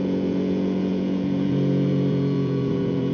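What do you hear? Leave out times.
2016 Yamaha XSR900's 847 cc inline three-cylinder engine through a Scorpion slip-on exhaust, heard while riding.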